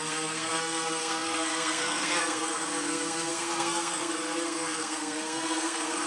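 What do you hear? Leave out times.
Homebuilt quadcopter's four electric motors and propellers running in flight, a steady buzzing whine.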